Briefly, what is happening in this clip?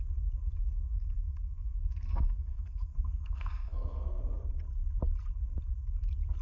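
Steady low rumble of wind buffeting the microphone, with water splashing against the side of an outrigger fishing boat and scattered small knocks.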